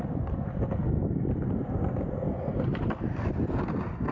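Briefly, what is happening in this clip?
Skateboard wheels rolling over rough concrete, with sharp clacks from the board's tail and landings now and then.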